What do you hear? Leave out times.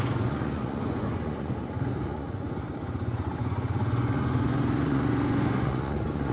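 Motorcycle engine running steadily while riding along a road, with wind rush on the microphone.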